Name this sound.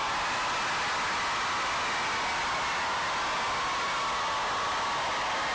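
audience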